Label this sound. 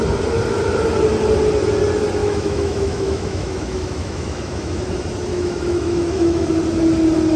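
train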